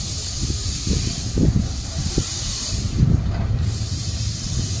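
Small narrow-gauge steam tank locomotive hissing steam as it draws its train into view, with a low uneven rumble beneath. The hiss breaks off for about half a second a little past the middle, then resumes.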